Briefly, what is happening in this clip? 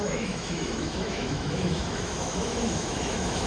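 R188 subway train pulling into an elevated station.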